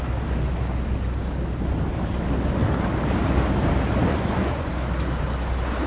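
Sea swell washing and splashing against the rocky shoreline, with wind rumbling on the microphone. A surge builds about two and a half seconds in, as the swell grows heavier.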